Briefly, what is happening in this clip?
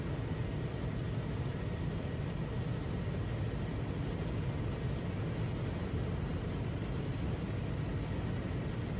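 Steady drone of an aircraft's engine in flight, loud and unchanging, with a faint high whine held over it.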